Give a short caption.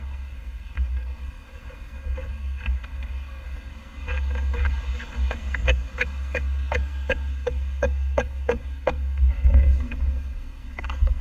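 Low rumble of a moving vehicle.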